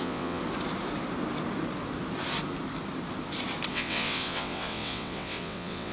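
Paper pages of a book being leafed through: a few short rustles, then a quick cluster of sharper page flicks about three to four seconds in, over faint room hum.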